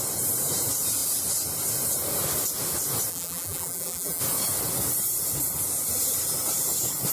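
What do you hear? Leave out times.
Freight train's container wagons rolling past on the rails: a steady rumble of steel wheels on track.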